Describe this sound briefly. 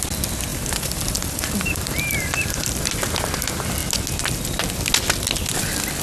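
Wood campfire crackling, with irregular sharp pops and snaps over a low hiss.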